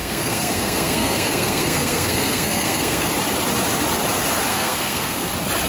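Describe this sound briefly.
Sea surf washing against a rocky shore.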